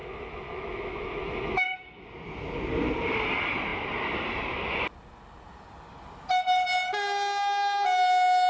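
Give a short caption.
Locomotive horns from passing trains, edited together: several short sharp blasts.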